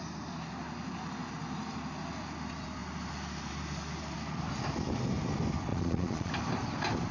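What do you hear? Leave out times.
Wind buffeting the microphone.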